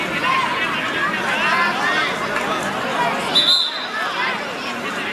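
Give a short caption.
Many voices of spectators and young players calling and shouting over one another around a football pitch.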